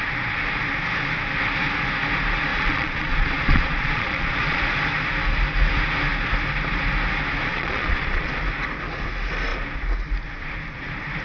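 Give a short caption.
Snowboard sliding and carving on groomed snow, a steady scraping hiss mixed with wind buffeting the action camera's microphone. A few sharp knocks stand out.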